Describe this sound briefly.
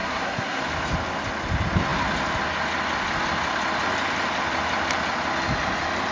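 Steam locomotive standing with its machinery running: a steady mechanical hum and whine with several held tones, and a low hum that comes and goes.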